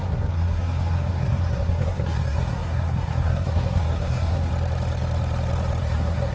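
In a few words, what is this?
tractor engine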